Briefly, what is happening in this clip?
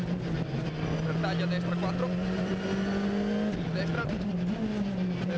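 Skoda Fabia R5 rally car's turbocharged four-cylinder engine, heard from inside the cabin.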